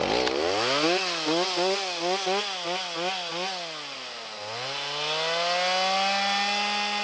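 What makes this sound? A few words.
chainsaw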